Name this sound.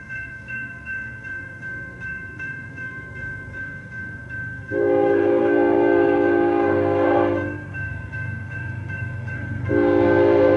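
train horn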